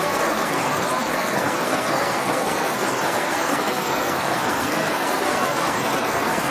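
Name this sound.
stream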